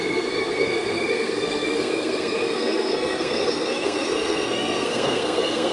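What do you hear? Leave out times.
Small RC turbine jet engine running on Jet A kerosene over a steady rush of exhaust noise. Its whine rises slowly and evenly in pitch throughout as it spools up toward its 98,000 rpm target while the ECU adapts to the new fuel.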